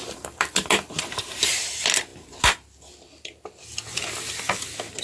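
Plastic Lego bricks clicking and knocking as pieces are handled and pressed together on a wooden table: a handful of sharp clicks, the loudest a little past halfway, with brief light scraping.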